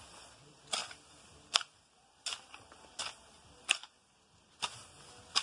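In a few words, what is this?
hoe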